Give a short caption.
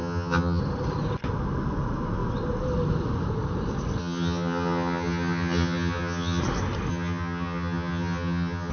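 Outdoor ambience.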